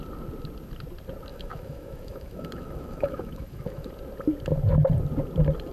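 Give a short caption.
Muffled underwater sound picked up by a camera in a waterproof housing: a steady low wash with a faint, slightly pulsing hum and scattered clicks.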